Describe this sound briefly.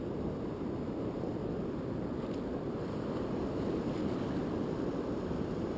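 Ocean surf washing and rushing steadily around the shoreline, with low wind rumble on the microphone.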